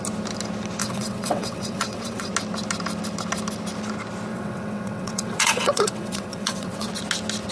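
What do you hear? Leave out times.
Socket wrench with a 10 mm socket on an extension loosening the bolts of an engine's manifold tuning valve: scattered small metallic clicks and ticks.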